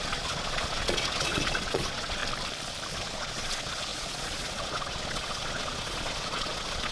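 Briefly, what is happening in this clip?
Thick chicken curry sizzling and bubbling in an iron kadai over a wood fire.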